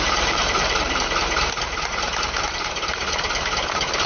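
A loud steady tone cuts off at the very start. Then a New Holland tractor's diesel engine idles with an even, rapid clatter.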